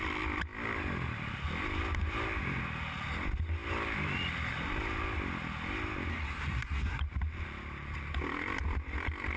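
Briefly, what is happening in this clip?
Motocross dirt bike engine being ridden hard, revving up and falling off again and again as the rider works the throttle and gears, heard close from the bike.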